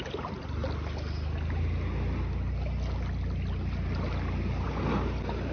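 A motorboat engine running at a steady pitch, coming in about half a second in, over the wash of shallow sea water.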